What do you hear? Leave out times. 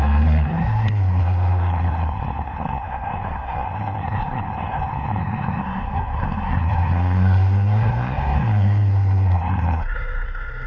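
Motorcycle engine heard close up from a camera on the bike, revving as it rides.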